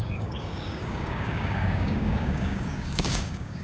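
Grass rustling and handling noise close to a small action camera's microphone, over a low rumble, with one sharp knock a little after three seconds in and faint bird chirps.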